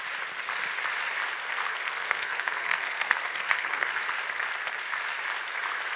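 A large audience applauding steadily: dense clapping from many hands.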